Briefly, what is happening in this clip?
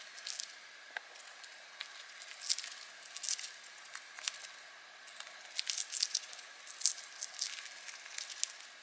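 A budgerigar's beak nibbling and shredding a thin dyed balsa wood chip: irregular little crackles and crunches that come in quick clusters.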